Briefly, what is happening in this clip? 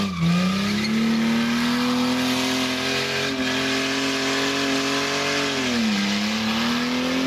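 Car engine held at high revs for a long stretch, its pitch sagging and climbing back several times, with a few short sharp cracks, the way a car sounds doing a skid (burnout).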